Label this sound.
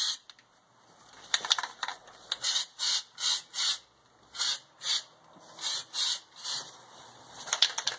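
spray can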